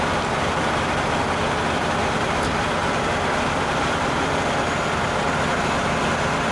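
A large engine running steadily, a constant low drone.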